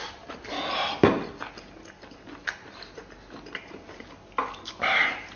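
Close-up chewing and eating noises of crisp blanched beef tripe, which crunches in the mouth. There are louder bursts of eating noise about a second in and again near the end, with small clicks in between.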